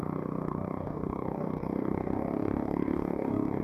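A model aircraft's fuel-burning engine running steadily at low speed, getting a little louder about halfway through.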